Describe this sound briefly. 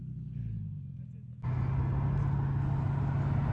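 Infiniti G37 sedan's 3.7-litre V6 idling through an ISR single-exit exhaust with resonator, stock cats and Y-pipe, heard at the tailpipe.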